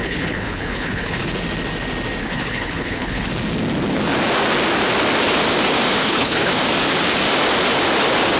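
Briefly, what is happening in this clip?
Helicopter in flight heard from inside.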